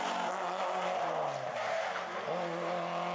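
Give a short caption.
Rally cars on a tarmac special stage passing one after another, each engine revving hard, its pitch climbing and dropping again through gear changes and braking into the bends.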